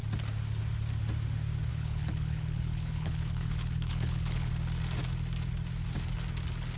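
Heavy rain pelting a car's roof and windshield, heard from inside the cabin: a dense patter of drop impacts over a steady low rumble.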